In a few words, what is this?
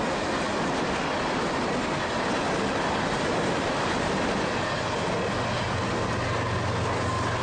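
freight train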